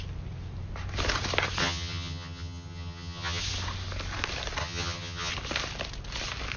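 Crinkling and rustling of a yellow padded mailer as hands press, rub and turn it, with many small irregular crackles and ticks. A steady low hum runs underneath.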